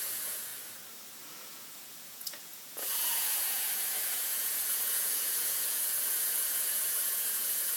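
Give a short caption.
A woman exhales a long, breathy 'th' hiss through her teeth with her tongue held behind them: the theta breath, which sounds like a snake with a lisp.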